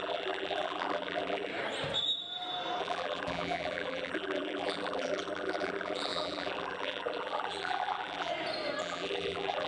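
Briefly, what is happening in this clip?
Basketball being dribbled on a hardwood gym floor under overlapping, echoing voices of players and onlookers in a large hall.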